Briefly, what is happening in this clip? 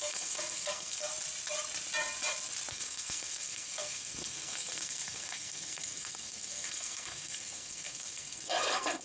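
Food sizzling in a frying pan on a Primus camp stove.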